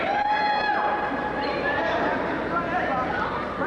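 Spectators and coaches shouting and chattering in a gym, several voices overlapping, with one long drawn-out shout a little after the start.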